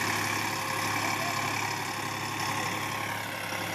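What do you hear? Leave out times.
Small DC motor of a homemade matchbox toy tractor running steadily with a whirring hum while it pulls a cultivator through sand.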